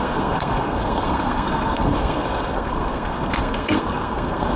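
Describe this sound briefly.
Steady faint outdoor background noise, like distant flowing water, with a few short sharp clicks.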